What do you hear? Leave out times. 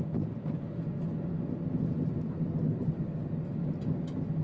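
Vehicle engine and tyres running on a wet tarmac lane: a steady low drone with the hiss of tyres on water, broken by a few sharp clicks.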